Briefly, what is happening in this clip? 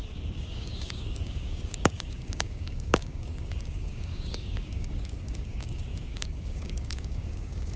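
Log and pine-cone fire crackling, with irregular sharp pops.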